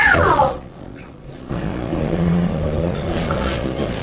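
A toddler's short, high-pitched squeal that slides down in pitch, lasting under a second. Then, a little under two seconds in, a steady low hum starts.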